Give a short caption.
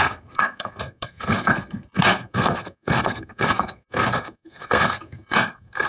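Kitchen knife chopping an onion on a wooden cutting board.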